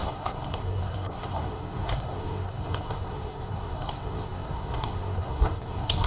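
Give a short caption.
Typing on a computer keyboard.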